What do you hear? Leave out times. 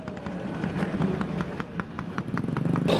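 A small engine running steadily with a rapid, even ticking, with faint voices in the background.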